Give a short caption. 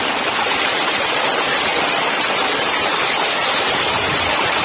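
Shallow rocky creek flowing steadily, an even rush of running water close by.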